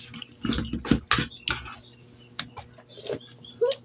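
Short clicks and knocks of eating at the table, with a few brief high squeaks in the second half.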